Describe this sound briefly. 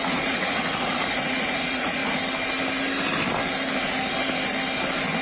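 Electric hand mixer running steadily at one speed, its beaters churning through cake batter in a bowl, with an even motor whine that holds one pitch.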